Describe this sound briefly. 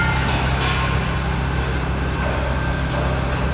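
Steady low drone of a distant engine running.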